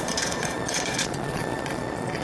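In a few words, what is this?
motorcycle stand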